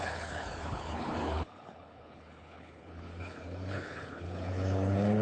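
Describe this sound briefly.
Toyota GR Yaris rally car's turbocharged three-cylinder engine accelerating hard through the gears, its pitch climbing and dropping with each shift as the car passes. The sound breaks off abruptly several times between passes.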